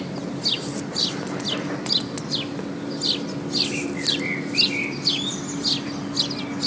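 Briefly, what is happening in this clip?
Small birds chirping.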